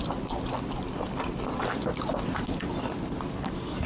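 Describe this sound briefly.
Close-miked chewing and mouth sounds of someone eating kimchi fried rice: wet smacks and small clicks of the mouth between bites.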